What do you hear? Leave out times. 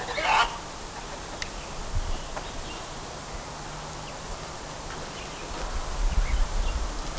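Outdoor ambience of a low, uneven rumble with a couple of short bird calls.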